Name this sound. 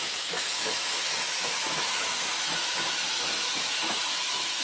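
steam train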